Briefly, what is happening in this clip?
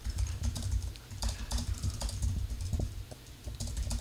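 Typing on a computer keyboard.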